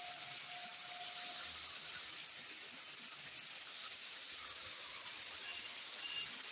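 Fountain water jets spraying and falling: a steady high hiss of spray.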